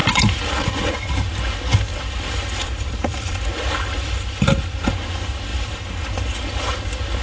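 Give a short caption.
Scattered sharp knocks and clicks over a low steady rumble.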